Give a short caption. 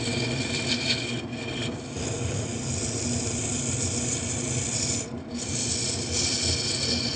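Turning tool cutting into a spinning almond-root vessel on a wood lathe: a steady rasping cut over the lathe's low motor hum.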